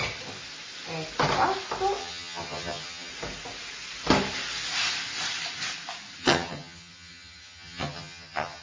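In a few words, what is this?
frying pan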